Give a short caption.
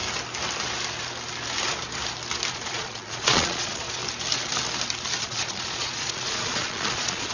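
Plastic mailer bag crinkling and rustling as it is handled and torn open.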